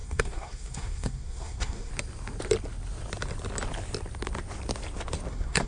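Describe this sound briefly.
Footsteps crunching over the ground: an irregular run of small crunches, clicks and crackles.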